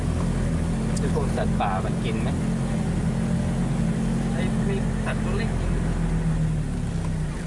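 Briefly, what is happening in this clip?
A vehicle engine running steadily under load, heard from inside the cab as it drives over a rough, wet forest track, with a low, even drone and occasional short knocks and rattles.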